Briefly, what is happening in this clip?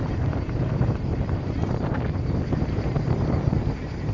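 Mountain bike being ridden over a dirt trail: tyres rolling and the bike rattling over the dirt, with wind rushing on the camera microphone.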